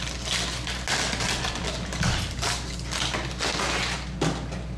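Baseball trading cards handled by hand, being flipped and slid against each other in a stack: irregular papery clicks and swishes, a few sharper snaps among them, dying away near the end.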